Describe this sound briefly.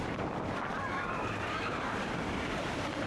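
Bandit wooden roller coaster train running at speed over its wooden track, a loud steady rumble with wind buffeting the microphone.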